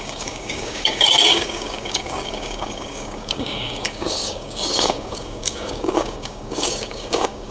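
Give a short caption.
People chewing and crunching food, with many small mouth smacks and clicks.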